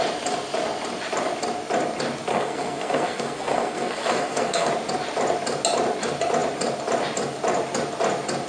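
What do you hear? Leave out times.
Homemade two-cylinder, slow-running Stirling engine running steadily, its crank and wire linkages giving a fast, even, rhythmic clicking.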